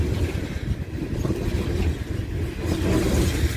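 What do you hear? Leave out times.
Loaded-style coal gondola cars of a freight train rolling past close by: steel wheels running on the rails with a steady, deep rumble and occasional clacks.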